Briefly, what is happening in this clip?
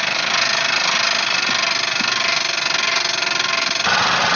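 Excavator-mounted hydraulic telescopic drill rig (Morath TBT-AK33) running, its hammer drilling a self-drilling anchor, a loud steady mechanical noise.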